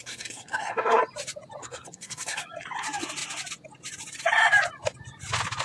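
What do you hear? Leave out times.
Paintbrush swishing over wooden slats in repeated strokes as varnish is brushed on. Short animal calls come through.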